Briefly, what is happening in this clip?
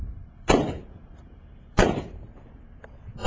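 Rifle shots.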